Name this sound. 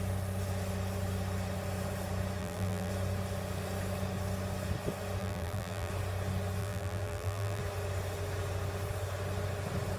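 diesel engine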